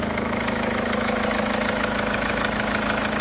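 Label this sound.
diesel engine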